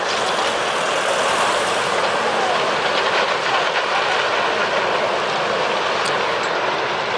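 Steady rushing roar of the tsunami flood surging through the town and its wreckage, with a few faint crackles about two and a half seconds in.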